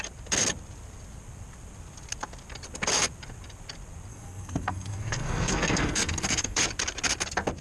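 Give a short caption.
Metal tools and parts clinking and rattling in bursts of sharp clicks, with quieter gaps between.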